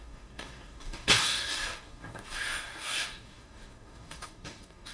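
A utensil stirring and scraping diced apples through thick batter in a glass bowl, with a few scratchy strokes; the loudest starts sharply about a second in and a second follows around three seconds in.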